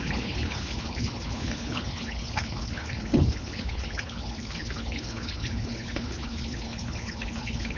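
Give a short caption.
Water trickling and babbling over the stones of a small garden stream.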